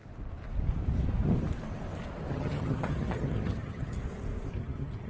Sound effects > Vehicles
A bus passes by
bus, bus-stop, Passing